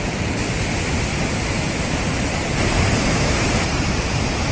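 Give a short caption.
Large waterfall rushing steadily, a dense even roar of falling water.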